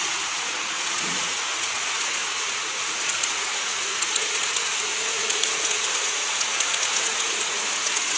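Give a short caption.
A model JR Kyushu 813 series electric train running along the track.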